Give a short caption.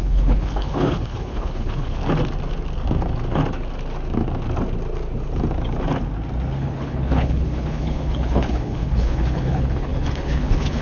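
Heavy rain pelting a paved street and splashing in puddles, a steady hiss.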